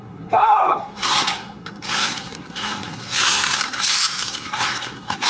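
A brief shouted drill command that rises and falls in pitch, then a run of short crunching, clattering bursts from recruits handling their rifles during a drill-instructor inspection.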